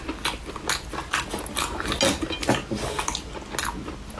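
Close-up mouth sounds of someone eating meat by hand: wet chewing and irregular lip smacks, roughly two a second.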